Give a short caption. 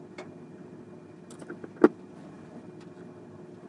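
Hand soldering on a small circuit board.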